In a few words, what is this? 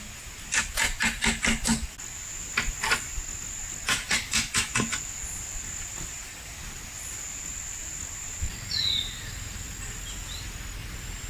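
machete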